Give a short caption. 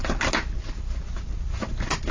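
Tarot deck being shuffled by hand, overhand style.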